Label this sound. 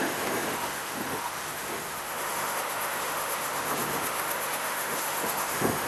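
outdoor ambience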